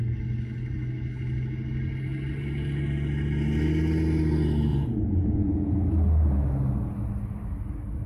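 Ford F-350's 6.8-litre V10 gas engine running with its catalytic converters removed, a deep exhaust rumble as the truck accelerates up and passes close by. The engine note rises slightly and is loudest about halfway through, then turns rougher as the truck goes past.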